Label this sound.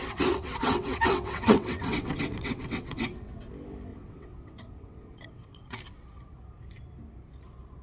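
hand saw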